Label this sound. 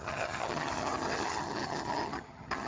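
skateboard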